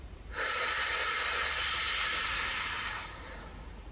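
One long breath out through the mouth. It starts sharply about half a second in and tapers away over nearly three seconds: a slow exhalation taken while holding an isometric exercise.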